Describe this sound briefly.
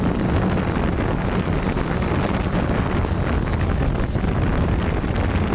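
DJI Phantom quadcopter's motors and propellers buzzing close to its onboard camera's microphone, a steady hum mixed with wind rush.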